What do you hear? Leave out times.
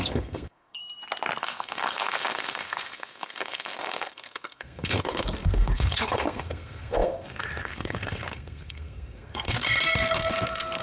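Car tyres slowly rolling over and crushing objects in a run of short clips (squeezable toys, a tray of quail eggs, a liquid-filled rubber toy), with crackling and crunching that stops and starts abruptly at each cut.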